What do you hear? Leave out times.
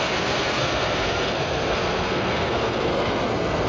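Boeing 747-8I's four GEnx turbofans at takeoff thrust as the jet climbs away.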